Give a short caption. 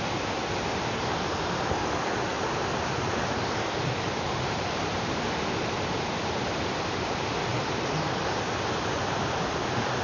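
Muddy floodwater rushing and pouring over stepped concrete weirs in a walled river channel, a steady, unbroken rush of water: the river in spate and starting to flood.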